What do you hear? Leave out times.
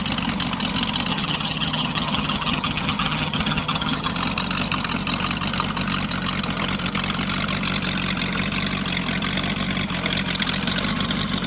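Custom motorcycle's Ford 302 small-block V8 idling steadily.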